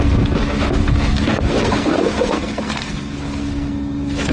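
Rustling and light knocks of items being handled in a trash bag, over the steady hum of a running vehicle engine and wind buffeting the microphone. A single sharp click near the end.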